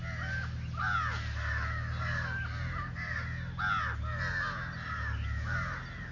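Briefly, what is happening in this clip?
A flock of crows cawing continuously, many calls overlapping.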